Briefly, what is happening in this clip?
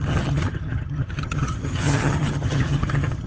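Leaves and brush rustling and scraping against a body-worn action camera, over a steady low rumble of handling and wind noise on the microphone.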